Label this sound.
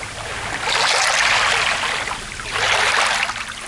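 water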